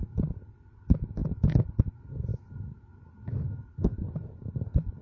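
Fingers tapping on a smartphone's touchscreen while typing on the on-screen keyboard: an irregular run of short taps, several a second, over a faint steady hum.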